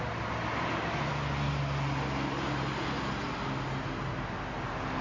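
A steady mechanical drone with a low hum, unchanging throughout.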